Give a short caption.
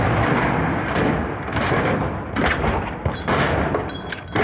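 Volvo cars rolling over in rollover crash tests: repeated hard impacts as the bodies hit the pavement, with crunching sheet metal, scraping and breaking glass in between.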